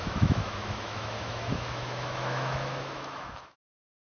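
A motor vehicle's engine humming steadily, edging slightly higher and louder, over gusty wind with a few low thumps of wind on the microphone about half a second in. The sound cuts off abruptly shortly before the end.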